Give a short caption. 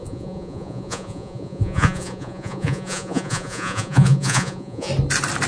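Metal spoon scooping cream onto shortbread biscuits in a glass baking dish and spreading it, with soft scrapes and light clicks of the spoon against the glass.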